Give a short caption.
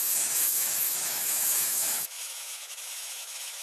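Oxyacetylene torch with a slightly reducing flame hissing steadily as it preheats a steel plate for bronze brazing.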